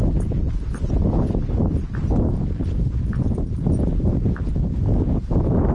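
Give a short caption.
Footsteps of a person walking along a dirt track.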